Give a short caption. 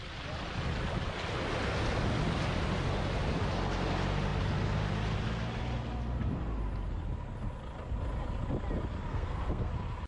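Safari jeep driving through a flooded sandy track.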